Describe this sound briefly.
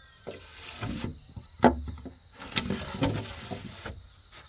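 Insects trill steadily in two high tones.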